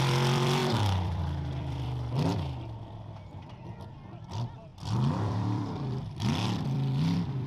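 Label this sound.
truck engine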